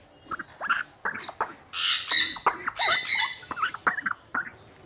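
Parrots chirping and whistling in many short calls, with two loud harsh squawks about one and a half and three seconds in.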